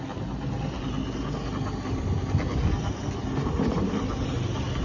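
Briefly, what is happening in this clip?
Single-disc rotary floor scrubber running, its brush scrubbing a soap-foamed rug.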